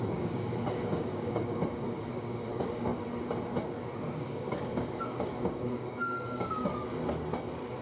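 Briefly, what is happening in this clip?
Freight train of bogie hopper wagons rolling past close by: a steady rumble with the clickety-clack of wheels over rail joints.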